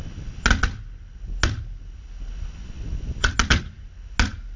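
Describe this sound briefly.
Fireworks display: aerial shells bursting overhead in a rapid, irregular string of sharp bangs, often several close together, with a low rumble lingering between them.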